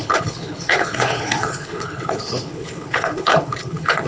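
Plastic spoon stirring dish wash gel compound and water in a plastic cup, with irregular clicks and scrapes of the spoon against the cup's sides; the louder knocks come about a second in and again after three seconds.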